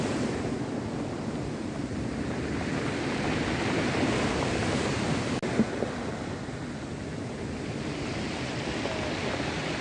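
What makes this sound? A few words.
ocean waves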